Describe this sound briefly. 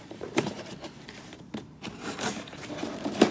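Cardboard shipping package being opened: tearing and crinkling of the packaging in short bursts.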